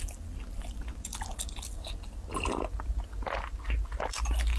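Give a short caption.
Close-miked biting and chewing of soft raisin sachima (Chinese fried-dough puffed cake), with many small sticky crackles and clicks, over a steady low hum.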